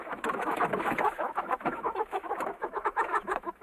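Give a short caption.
A busy chicken coop: many hens clucking and calling at once in a continuous, overlapping din that rises and falls in loudness.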